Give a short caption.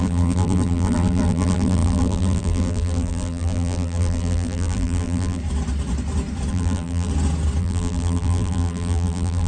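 Chevrolet Silverado pickup engine idling steadily, loud through its exhaust with a heavy low rumble.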